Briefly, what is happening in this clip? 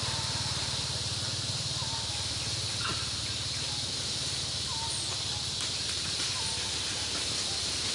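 Forest ambience: a steady high-pitched hiss with a few faint, short chirps scattered through.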